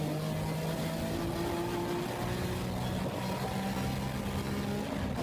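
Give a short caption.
Race car engine heard from inside its stripped, roll-caged cabin, pulling hard with its pitch climbing in steps through the gears.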